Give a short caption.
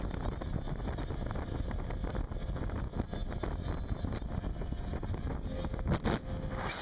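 Motorboat running fast across open water: steady engine and water noise, with wind buffeting the microphone.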